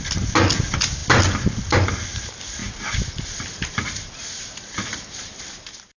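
Brush head of a water-fed pole scrubbing and knocking against profiled metal wall cladding: several sharp knocks in the first two seconds, then lighter taps, cutting off about six seconds in.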